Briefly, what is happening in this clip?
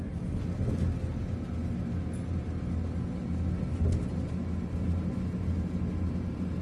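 Scania K230UB single-deck bus with a five-cylinder diesel, heard from inside the passenger cabin while driving: a steady low engine drone with road noise, and a fainter whine that rises slowly in pitch as the bus gathers speed.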